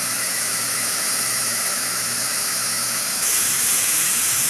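Finely chopped onion sizzling as it fries in oil in a saucepan, a steady hiss that gets louder and brighter about three seconds in.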